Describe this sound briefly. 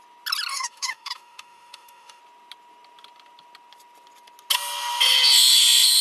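End mill in an ATrump milling machine cutting aluminium.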